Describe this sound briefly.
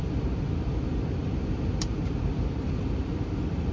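Steady low rumble of the Airbus A321's engines and cabin noise, heard from a passenger seat inside the cabin.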